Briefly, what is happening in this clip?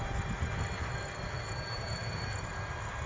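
Indian Railways WAG12 twin-section electric freight locomotive pulling a freight train slowly past: a steady low rumble of the moving train.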